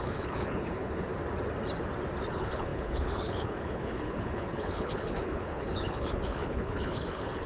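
Outdoor ambience: a steady background hiss with high-pitched chirping that comes and goes, more continuous near the end.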